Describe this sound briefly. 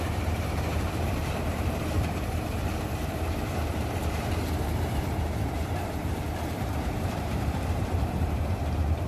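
Mahindra combine harvester's diesel engine running steadily as it cuts and threshes wheat: a continuous low drone with the rush of the machinery over it.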